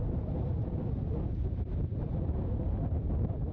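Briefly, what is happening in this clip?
Strong wind buffeting the microphone: a steady, loud low rumble with no clear breaks.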